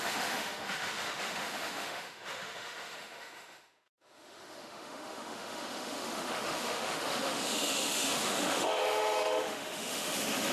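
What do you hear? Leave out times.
Freight cars rolling past with steady wheel-on-rail clatter.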